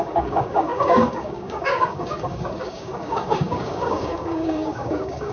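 A flock of young Minh Du chickens clucking and calling while they feed, with quick runs of short repeated notes near the start and one longer held call about four and a half seconds in. Scattered light clicks run through it.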